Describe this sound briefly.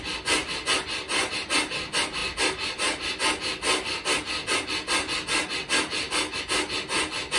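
Kundalini breath of fire.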